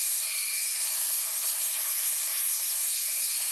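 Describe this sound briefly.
Electric grinder fitted with a wire wheel, stripping surface rust and bare-metal paint spots from a steel fender panel. The motor whines, and its pitch dips each time the wheel is pressed onto the metal, over a scratchy rasp.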